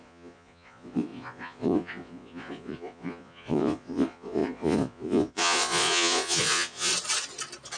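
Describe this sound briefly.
Kitchen handling sounds while breading chicken.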